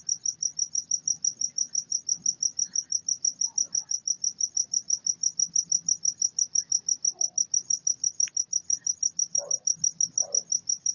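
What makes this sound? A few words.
insect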